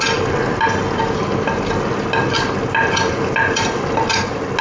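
Mutton frying in a pressure cooker with a low sizzle while a spice is stirred in. Utensils knock against the metal pot about ten times at uneven intervals, each knock ringing briefly.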